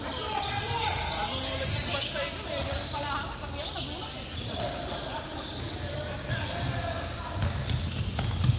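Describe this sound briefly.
Basketball game on a hardwood gym floor: the ball bouncing and players calling out, all echoing in a large hall.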